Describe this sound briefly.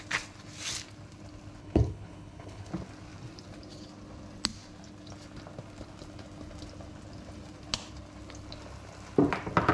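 Kitchen handling over a faint sizzle from a pan of oil.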